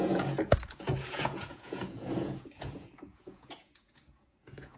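Yarn and a loom hook being worked over the plastic pegs of an afghan knitting loom: rustling and rubbing with scattered taps, a sharp click under a second in, then only a few faint taps near the end.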